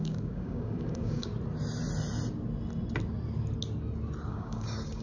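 Close-miked chewing and biting of a laccha paratha roll filled with chowmein: soft wet mouth sounds with scattered small clicks, and a short hiss about one and a half seconds in. A low steady hum runs underneath.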